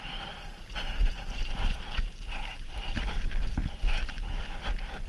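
Mountain bike riding down a rough dirt forest trail: tyres rolling over dirt and roots, with the bike rattling and knocking irregularly over the bumps.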